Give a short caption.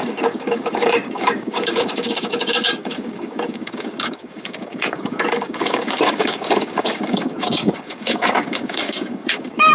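Scattered metallic clicks, knocks and rattles of hand tools and pressed-steel parts as the wheeled stand is unbolted and pulled off a small electric concrete mixer.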